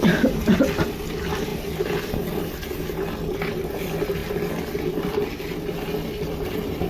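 Cow being milked by hand: streams of milk squirting into a steel bucket in a steady, splashing hiss. A few louder short sounds come between about half a second and just over half a second in.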